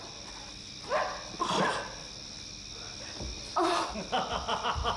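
A dog yelps a few times, short pitched cries: the dog that has eaten the poisoned meat. Then, about four seconds in, quick even footsteps patter across a wooden floor.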